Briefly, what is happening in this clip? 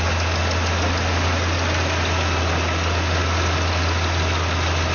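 Albach Diamant wood chipper with an 850 HP engine, running under load while it chips wood and blows the chips out of its discharge spout: a loud, steady low drone with a thin high whine.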